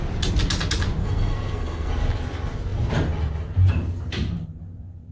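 Otis traction elevator's doors closing, with a run of clicks and knocks and a sharp thump just after three and a half seconds in. Then it goes quieter to a low hum as the car starts down.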